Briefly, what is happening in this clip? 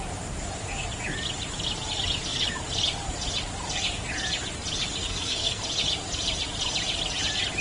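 Outdoor natural ambience.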